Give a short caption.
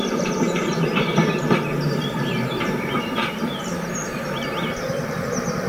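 Added real-railway sound: a train running on the line, its wheels clattering over rail joints over a steady rumble.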